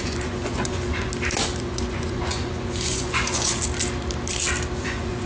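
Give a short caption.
Clear plastic wrapping crinkling and crackling as it is pulled off a small plastic rhinestone case. Scattered clicks and taps come from the case being handled.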